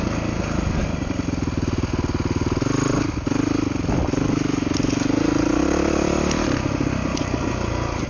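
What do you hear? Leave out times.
Dirt bike engine heard from on board, its note rising and falling with the throttle as it rides a rough trail. Occasional brief knocks and clatter from the ride over the ground.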